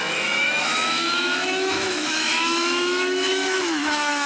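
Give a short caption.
Historic Formula 1 car's engine at high revs passing at speed.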